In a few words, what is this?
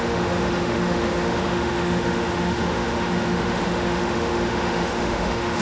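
hum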